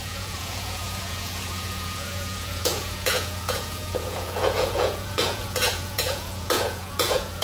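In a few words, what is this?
wok stirring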